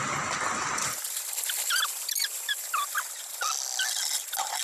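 A Beyblade spinning top whirring on the plastic floor of a basin. About a second in, the sound changes abruptly to scattered short, high squeaky chirps with a couple of sharp clicks.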